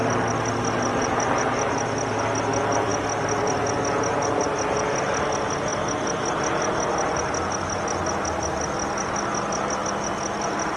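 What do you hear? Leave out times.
Crickets chirping in a fast, even, pulsing trill over the distant jet engine noise of a Boeing 747-400 on final approach.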